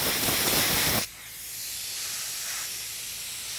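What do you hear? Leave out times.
Compressed-air blow gun hissing in several long blasts with short breaks between them, blowing out the fluid passages of an old brake proportioning valve to clear them.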